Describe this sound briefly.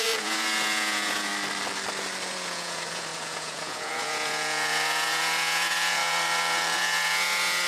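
Sport motorcycle engine running hard at speed.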